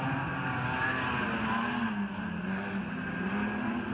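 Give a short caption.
Streetstock race cars' engines running hard at high revs.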